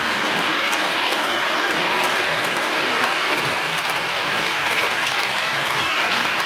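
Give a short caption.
HO-scale model train running along the track: a steady whirring and rolling noise, with many small clicks as the wheels pass over the rail joints.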